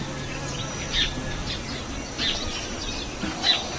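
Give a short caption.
Birds chirping outdoors: many short, quick calls repeating throughout, over a faint steady hiss of outdoor ambience.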